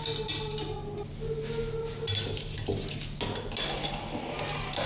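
A spatula scraping and clinking against a small steel pan while stirring melted chocolate, in short irregular strokes.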